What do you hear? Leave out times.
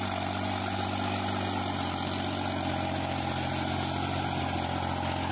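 New Holland 5620 tractor's diesel engine running steadily under load as it pulls a cultivator through ploughed soil: a low, even drone.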